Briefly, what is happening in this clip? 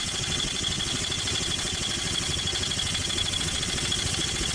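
Impact wrench on a spindle lock-nut socket, working the tight lock nut off a Dana 44 front axle spindle.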